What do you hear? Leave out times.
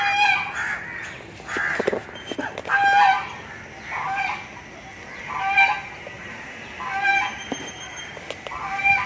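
Waterfowl calling.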